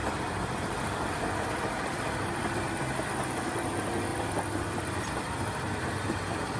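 Diesel engine of a large Caterpillar crawler bulldozer running steadily as it pushes soil with its blade, with a strong low drone.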